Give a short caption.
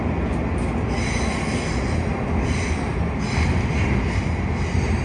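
Interior of a Hitachi CQ311 rapid-transit car pulling out of a subway station and running into the tunnel, the rumble of wheels on rail growing steadily louder as the train gathers speed.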